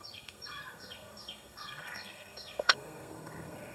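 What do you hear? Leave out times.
Birds calling.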